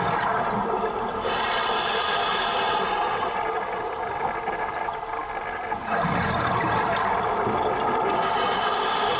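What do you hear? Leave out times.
Scuba diver's breathing through a regulator, heard underwater.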